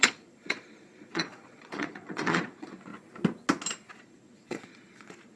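A door on a van's box body being swung shut and latched, followed by a string of irregular clicks, knocks and clanks as the base of the box is worked on by hand. There is no motor running.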